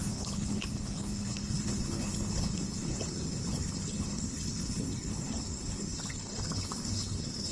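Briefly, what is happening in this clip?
Gentle water sounds around a drifting kayak, broken by three sharp clicks or taps.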